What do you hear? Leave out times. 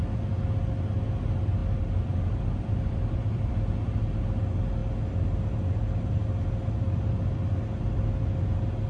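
A semi-truck APU's small diesel engine running steadily at a constant speed, heard close up in its open compartment: a steady low drone with a faint steady whine above it. It is on a test run after a repair attempt.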